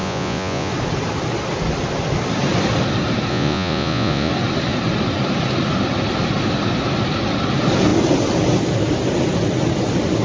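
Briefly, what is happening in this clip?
Rain-swollen waterfall: muddy floodwater rushing over rock ledges and churning into white water, a loud, steady rush of water. Its tone shifts abruptly several times.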